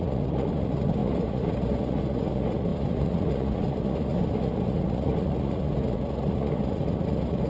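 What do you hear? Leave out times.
Steady engine and tyre noise inside the cab of a moving vehicle on an unpaved road, an even low rumble.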